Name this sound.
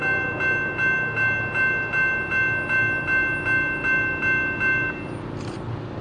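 train horn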